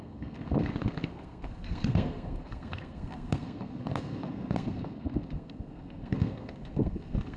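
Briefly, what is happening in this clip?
Fireworks display: aerial shells bursting with sharp bangs at irregular intervals, several loud ones and many smaller pops between them.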